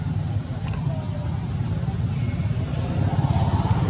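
Steady low rumble with a few faint, short high chirps over it, and a soft hiss swelling near the end.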